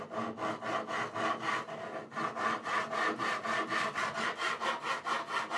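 Japanese pull saw cutting across the ends of teak boards in quick, even strokes, about five a second.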